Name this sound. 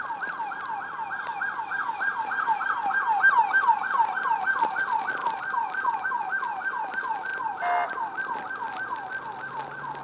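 police siren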